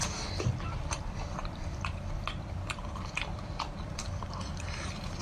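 Close-miked wet biting and chewing of a whole braised octopus: irregular short smacks and clicks of lips, teeth and sticky sauce.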